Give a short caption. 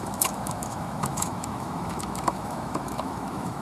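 Twigs and dry grass scratching and snapping against a hand-held camera as it is pushed through undergrowth up to a nest.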